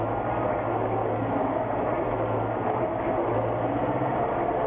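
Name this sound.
tractor engine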